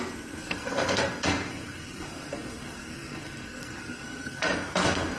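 A few sharp knocks and clinks of kitchen utensils: a plastic ladle set down against a glass mixing bowl of crêpe batter, then a frying pan knocking against the gas stove's metal grate as it is handled. The clearest are two close knocks near the end.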